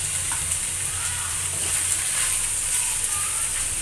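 Masala macaroni sizzling softly in an aluminium kadai still on the flame, a steady hiss over a low hum, with a few faint light touches as the fresh mint and coriander are mixed in by hand.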